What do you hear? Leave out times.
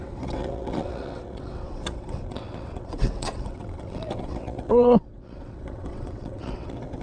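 A Rieju MRT 50's two-stroke 50cc engine being kick-started: a few knocks and scrapes.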